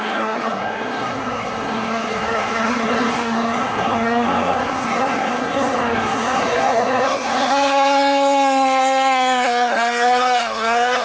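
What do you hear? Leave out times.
Racing snowmobiles skimming across open water with their engines held at high revs in a steady drone.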